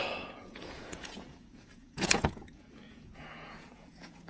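Handling noise on a plastic fishing kayak: a short rush of noise at the start, then a loud clattering knock about two seconds in, as gear knocks against the hull.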